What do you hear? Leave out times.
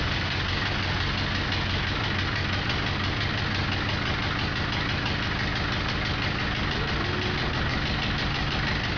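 V8 engine of a 1934 Ford hot rod starting and running with a rapid, even beat.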